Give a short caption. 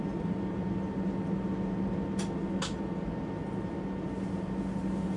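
Steady cabin noise of an Airbus airliner on the ground: a low drone with a thin, unchanging whine above it, and a few faint clicks.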